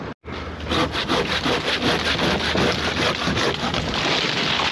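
Hand pruning saw cutting through a walnut branch. Quick, even back-and-forth strokes start about a second in and keep going.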